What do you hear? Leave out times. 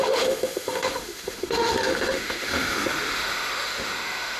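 Chopped onions frying in oil in a stainless-steel pot, sizzling.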